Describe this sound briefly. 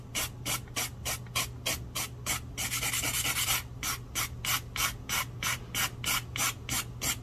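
A 240-grit strip on a metal nail file rasping against a cured rubber-base gel nail on a practice thumb.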